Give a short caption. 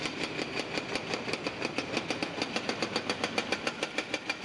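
Liebherr 954 high-reach demolition excavator working its jaw on a concrete building frame: engine and hydraulics running with a fast, regular pulsing.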